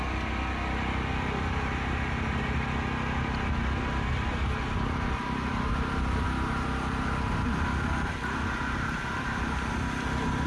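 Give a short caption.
Steady outdoor city background noise: a low, even hum of distant road traffic.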